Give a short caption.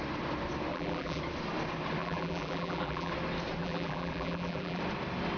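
Scania K93CRB single-deck bus heard from inside the passenger saloon while under way: its rear-mounted 9-litre six-cylinder diesel runs steadily under the road and body noise.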